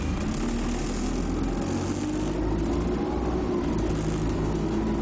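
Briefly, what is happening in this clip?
Dennis Dart SLF single-deck bus engine and drivetrain heard from inside the saloon.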